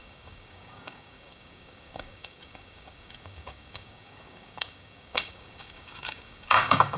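Small plastic clicks and scrapes as a plastic pry tool works at the housing of a Siemens A40 mobile phone: faint ticks at first, two sharp clicks about four and a half and five and a half seconds in, then a louder cluster of snapping clicks near the end as a small three-pin contact block comes out.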